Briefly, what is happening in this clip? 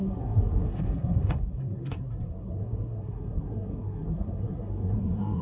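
Hyundai Aura petrol engine pulling hard through the gears in a 0–100 km/h acceleration run, heard inside the cabin. Loudest at the launch.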